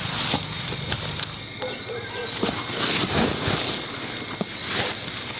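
A woven plastic sack rustling and crinkling as papayas are handled and put into it, with irregular soft knocks and crackles.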